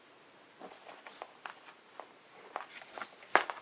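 Scattered light clicks and taps from hands handling wires and tools, getting louder and closer together near the end.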